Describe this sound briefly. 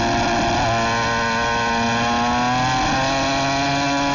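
50cc two-stroke pocket bike engine revving hard through a lap.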